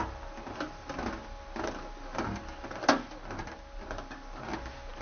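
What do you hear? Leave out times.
Sheet-metal fender panel being rolled back and forth through an English wheel under light pressure.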